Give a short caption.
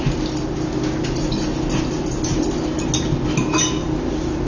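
Metal fork clinking and scraping against a ceramic bowl of pasta, with close-up eating sounds: many small irregular clicks and a few brief ringing clinks over a low steady hum.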